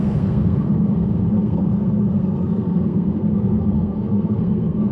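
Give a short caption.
CYC Photon mid-drive e-bike motor whining under power.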